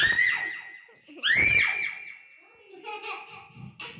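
A toddler's high-pitched squeals into a handheld microphone: one loud squeal at the start and another about one and a half seconds in, then a little quieter babble.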